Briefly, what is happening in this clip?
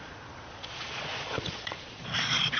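Close-up handling sounds: scattered small clicks and rustles as white tinder is worked by hand next to a small folding wood stove.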